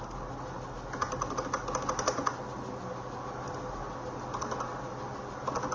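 Computer keyboard typing in two bursts of quick key clicks, the first and longest about half a second in, the second near the end, over a steady low hum.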